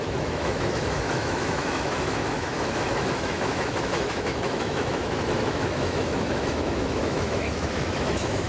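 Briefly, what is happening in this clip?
Freight cars rolling past at speed: a steady rumble of steel wheels on rail with clickety-clack over the rail joints.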